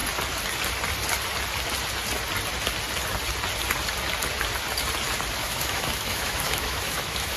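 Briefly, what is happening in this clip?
Steady rain falling, an even hiss with scattered drops ticking sharply on a hard surface.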